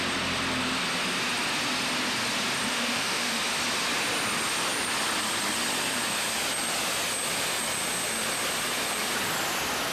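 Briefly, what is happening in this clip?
Alcohol-fuelled light super stock pulling tractor making a full pull at full throttle.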